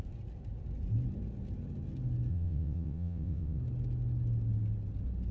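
Truck engine pulling under way, its note coming up about a second in and holding steady, over a low rumble from the drive on the snow and ice.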